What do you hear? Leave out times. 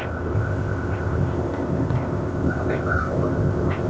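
A few faint, short squeaks from four-week-old Border Collie puppies over a steady low hum, with scattered light clicks.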